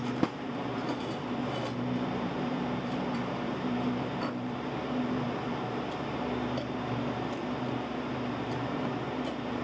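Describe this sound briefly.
A few light metallic clinks of steel pieces and pliers against a steel workbench.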